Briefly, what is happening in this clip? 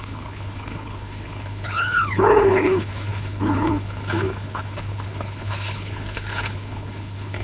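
Mother cat, a long-haired British cat, purring steadily while nursing newborn kittens.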